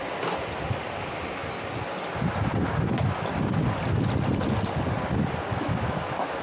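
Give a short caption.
Thick, soapy liquid being stirred and worked in a large mixing bowl.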